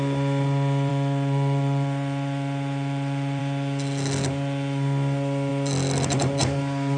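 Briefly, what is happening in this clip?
Small clicks and knocks of hands setting up at a router table.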